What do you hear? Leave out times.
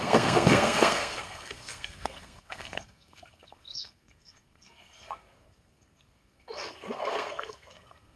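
A large hooked fish, a rohu, thrashing and splashing at the water's surface as it is played on a rod.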